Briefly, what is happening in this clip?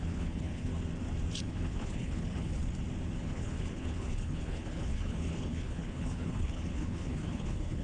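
Steady engine hum and road noise heard from inside a moving road vehicle, with no change in speed or gear.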